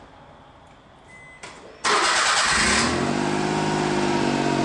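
A car engine is started about two seconds in, after a short faint beep and a click: a brief crank, then it catches, flares and settles into a steady idle. It runs through a freshly fitted used factory muffler, in place of a louder aftermarket one.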